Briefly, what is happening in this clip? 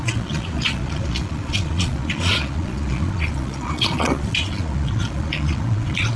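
A person biting and chewing kernels off an ear of corn on the cob: soft, irregular small clicks and crunches of chewing, over a faint steady low hum.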